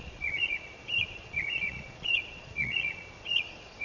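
A bird chirping in a regular two-note pattern: a lower double chirp answered by a higher chirp, repeating about once a second. A low rumble of wind on the microphone runs underneath.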